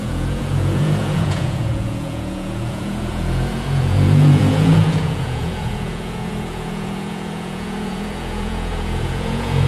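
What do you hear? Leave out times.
Moto Guzzi V85 TT's air-cooled transverse V-twin running through its stock exhaust and being revved up and down several times.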